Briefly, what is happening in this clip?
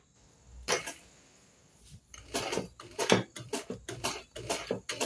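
Irregular clicks and rustling of fabric being handled and moved at a sewing machine.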